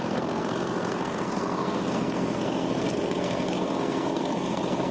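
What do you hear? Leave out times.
A 1978 Lawn-Boy R7268 self-propelled mower's two-stroke engine running at a steady speed.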